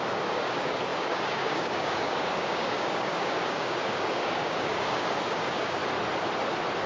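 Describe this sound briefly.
Steady rushing noise of a landslide and floodwater pouring into an open-pit tin mine, the earth collapsing and the water surging into the pit.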